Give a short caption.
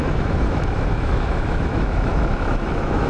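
Steady riding noise of a motorcycle at speed: wind rushing over the microphone, mixed with engine and tyre noise.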